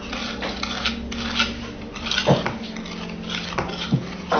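Wire whisks and wooden spoons clattering, tapping and scraping against plastic mixing bowls as creamed butter, sugar and egg are cleaned off the spoons and whisked, with a few sharper knocks. A steady low hum runs underneath.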